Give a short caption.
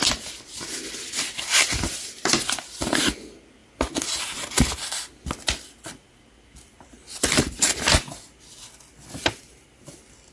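Paper instruction leaflet rustling and crinkling in irregular bursts as it is handled and folded.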